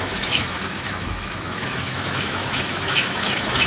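Hornby OO gauge 0-4-0 tank engine running round the track with its freight wagons: a steady whirr from its motor driving a large gear, with a few light clicks in the second half. It runs fairly smoothly, though not silky smooth, because of its direct motor-to-gear drive.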